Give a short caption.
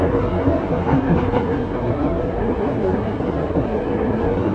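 Diesel train rumbling on the rails.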